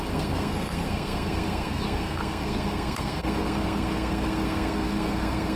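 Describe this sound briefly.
Steady low outdoor background rumble.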